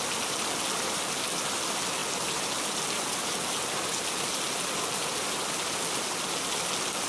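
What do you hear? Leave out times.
Heavy rain falling steadily: an even, unbroken hiss of many drops.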